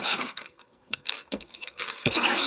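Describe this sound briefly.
A metal spatula and knife scraping cut papaya pieces across a plastic cutting board, with a zip-top plastic bag crinkling as the pieces go in, in short irregular bursts.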